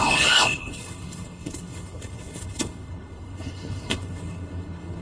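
A long steel cheater pipe on a socket and bar straining against a very tight lug nut on a truck's front wheel: a loud metallic scrape in the first second, then a few light metallic clicks over a low steady hum.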